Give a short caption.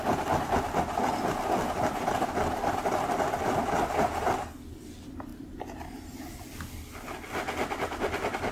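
Fingertips scratching and rubbing through long hair close to the microphone, a crackly rustle.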